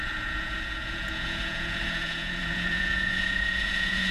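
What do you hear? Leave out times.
Motorcycle being ridden along a road: engine running under steady wind rush and buffeting on the bike-mounted microphone.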